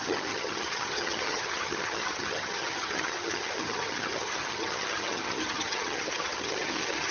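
Steady rushing of flowing water, like a mountain stream.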